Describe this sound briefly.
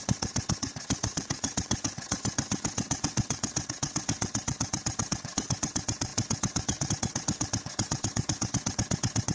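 Briggs & Stratton single-cylinder small engine with a transparent cylinder head running, each firing stroke a sharp, evenly spaced pop.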